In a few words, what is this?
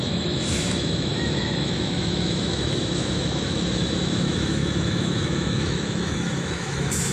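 traffic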